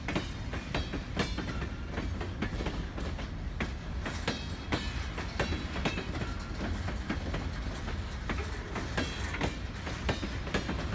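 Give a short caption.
Freight train of covered hopper cars rolling past close by: a steady low rumble of steel wheels on rail with constant clicking and clacking from the wheels and trucks.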